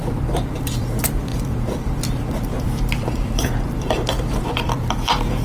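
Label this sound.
handling noise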